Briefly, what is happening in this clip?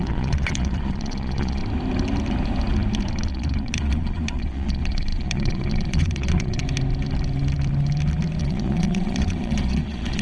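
Truck driving on a dirt track: the engine runs with its pitch rising and falling as it speeds up and eases off, over a heavy rumble from the road, with scattered sharp ticks.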